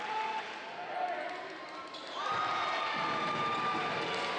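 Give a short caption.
Live basketball game sound in a gym: a ball dribbling on the hardwood amid the voices of players and spectators.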